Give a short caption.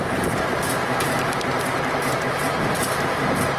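Switcher-hauled freight train rolling past, its wheels clicking over rail joints in a steady rhythm over the drone of the train.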